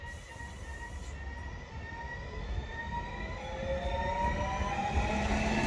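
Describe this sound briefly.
Class 72 electric multiple unit pulling into the station: its traction motors' whine falls steadily in pitch as it slows, over a growing rumble of wheels on rail. A squealing tone, typical of wheels or brakes, comes in as it passes close.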